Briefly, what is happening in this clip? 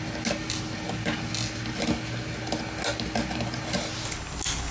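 Irregular light clicks and taps of hands, a plastic card and a pry tool against a Samsung Galaxy S7 edge as its glass back cover is separated and its internal plastic antenna panel is worked loose.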